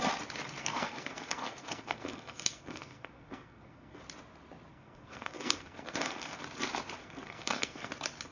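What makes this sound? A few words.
snack bag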